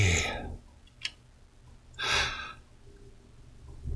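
A voice draws out a last word with a falling pitch that trails off within the first half second. A short breathy exhale comes about two and a half seconds in, and the rest is near silence.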